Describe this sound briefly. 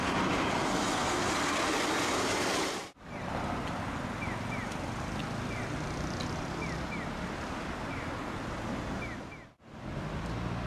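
Tosaden streetcar running on its track, heard from inside the car.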